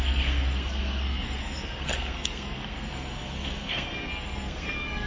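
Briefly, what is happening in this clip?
Car driving slowly on a rough gravel road.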